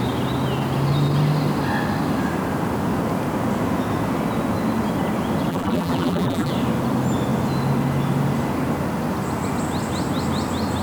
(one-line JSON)
{"title": "Suffex Green Ln NW, Atlanta, GA, USA - A Curve In the Road", "date": "2019-02-04 17:32:00", "description": "This recording was made along a bend in the road near a leasing office. The recording features cars and golf carts traveling around the bend, birds, relatively indistinct speech from people walking along one side of the road, and an overhead plane. Recording done with a Tascam Dr-22WL and a dead cat windscreen. Some EQ was applied to cut out rumble in the low end.", "latitude": "33.85", "longitude": "-84.48", "altitude": "287", "timezone": "America/New_York"}